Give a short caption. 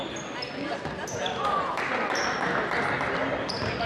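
Live high-school basketball game in a gymnasium: a basketball dribbled on the hardwood floor, short high sneaker squeaks, and indistinct shouting from players and spectators, echoing in the hall.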